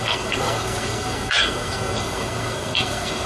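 A few faint crisp clicks of a potato chip being chewed, with one sharper click a little under one and a half seconds in, over a low room hum.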